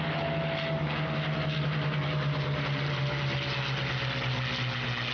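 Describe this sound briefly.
Merlin V12 piston engines of a Supermarine Spitfire Mk IX, Hawker Hurricane XII and P-51D Mustang flying past in formation: a loud, steady propeller-engine drone with a whine that slowly falls in pitch as they pass.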